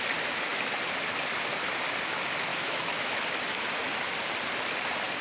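A narrow waterfall and the rocky stream below it: water rushing steadily over rocks, an even hiss with no breaks.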